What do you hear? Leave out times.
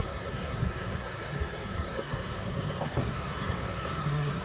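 A Kubota tractor working in mud.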